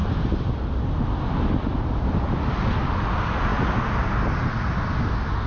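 A car driving along at a steady pace: an even rumble of tyre, road and engine noise, with no sudden events.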